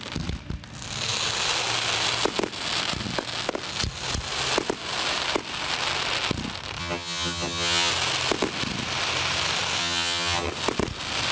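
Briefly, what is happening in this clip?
Aerial fireworks display: a dense run of shell launches and bursts over a continuous crackling hiss.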